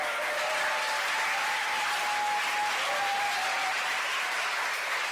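Audience applauding and cheering, with a few long whoops over the clapping in the first four seconds.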